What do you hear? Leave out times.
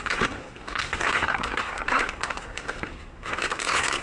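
A thin plastic film sheet crinkling and crackling in irregular bursts as it is handled and lifted off an LCD panel.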